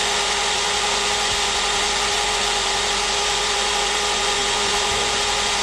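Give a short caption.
Variac-controlled electric drill spinning a small generator up to speed.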